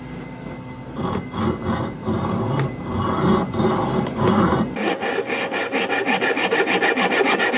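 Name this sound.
hacksaw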